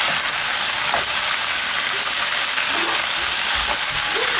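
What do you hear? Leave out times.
Vegetables sizzling steadily as they stir-fry in a hot pan, still wet from washing, with a few light knocks as they are stirred.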